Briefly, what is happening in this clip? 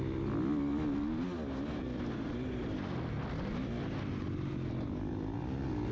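KTM 250 SX-F single-cylinder four-stroke motocross engine under hard riding, its pitch rising and falling over and over as the throttle is opened and shut.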